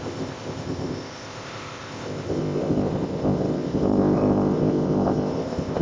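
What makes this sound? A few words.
engine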